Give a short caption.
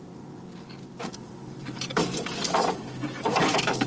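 Scattered metal clinks and knocks of hand tools working on the rotted rear-axle hardware of a Chevy Tracker, over a steady low hum.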